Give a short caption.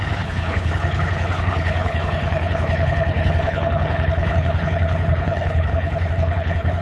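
Suzuki V-Strom DL1000's 996 cc V-twin idling steadily, still warming up after a cold start.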